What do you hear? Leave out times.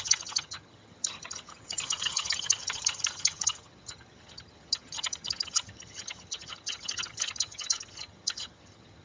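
Small plastic toy ambulance clicking and rattling as it is handled and pushed along a table.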